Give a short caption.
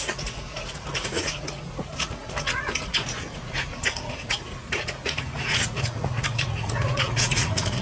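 Close-miked eating by hand: many short wet chewing and lip-smacking clicks while fingers mix rice with fish curry on a plate.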